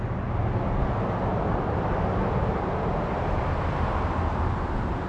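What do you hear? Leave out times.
Street traffic.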